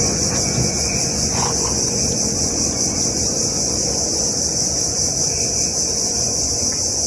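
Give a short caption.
Steady insect chorus: a continuous shrill drone in two high pitches that does not change, over a low steady rumble.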